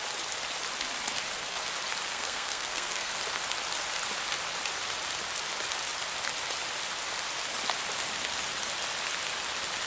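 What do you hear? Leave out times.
Steady rain falling, an even hiss with many small scattered drop ticks.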